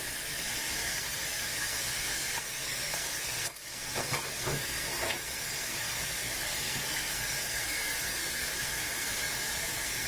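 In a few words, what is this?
hiss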